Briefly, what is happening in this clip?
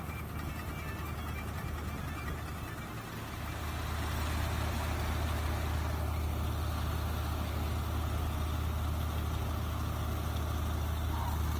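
Guru Nanak 985 combine harvester's diesel engine running steadily, a heavy low drone, while it harvests and unloads grain.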